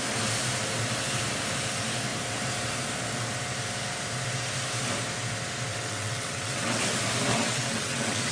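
Pressure washer spraying a car's body: a steady hiss from the water jet over the constant hum of the machine running.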